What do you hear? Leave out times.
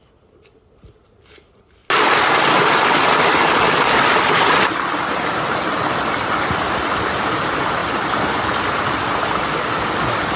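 A small forest stream splashing over rocks in a little cascade, a steady rush of water.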